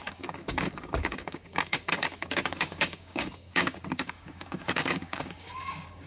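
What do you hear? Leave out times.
Hard bars of soap being set down and shifted around on a ceramic plate: a string of irregular clacks and knocks.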